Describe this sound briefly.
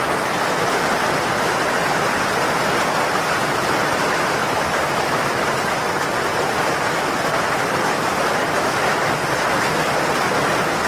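A steady, even rushing noise like rain, with no change in level throughout: the masking sound of a subliminal audio track.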